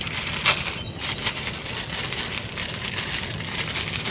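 Plastic ramen noodle wrapper crinkling as it is handled and opened, an irregular run of small sharp crackles.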